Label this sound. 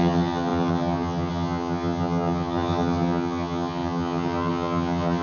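diesel locomotive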